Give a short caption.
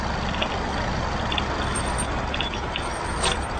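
Steady low rumble of city street traffic, heard while riding along in a bike lane, with faint scattered ticks.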